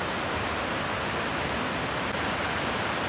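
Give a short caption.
Light rain falling on forest foliage: a soft, steady hiss with scattered faint drop ticks.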